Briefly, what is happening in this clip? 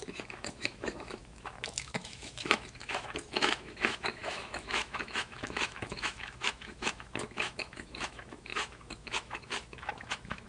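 A person chewing salmon sushi close to the microphone, ASMR-style: a dense, steady run of small wet clicks and smacks from the mouth.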